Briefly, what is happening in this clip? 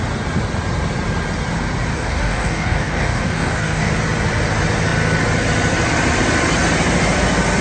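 A convoy of farm tractors and a lorry driving slowly past, their diesel engines running as a steady low rumble.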